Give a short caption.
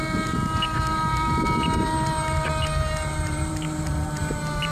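Radio-controlled flying-wing airplane in flight.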